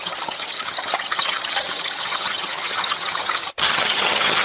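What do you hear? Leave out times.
Fish steaks sizzling and crackling in hot oil in a wok.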